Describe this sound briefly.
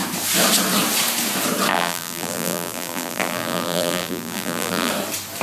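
Staffordshire bull terrier and miniature Australian shepherd mix puppy playing with a toy on a hardwood floor: scattered clicks and knocks of claws and toy on the boards, mixed with small vocal sounds from the puppy.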